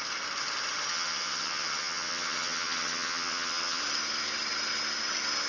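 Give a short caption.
P-51D Mustang's Packard Merlin V-12 engine running steadily in flight, heard from inside the cockpit together with the rush of air over the canopy.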